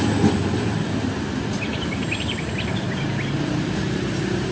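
Low rumble of a passing train fading away over about the first second, leaving a steady low hum. A few short bird-like chirps come about halfway through.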